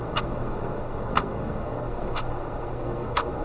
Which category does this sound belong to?
Sound effects > Objects / House appliances